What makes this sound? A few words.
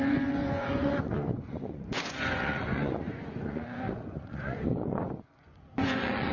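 snowmobile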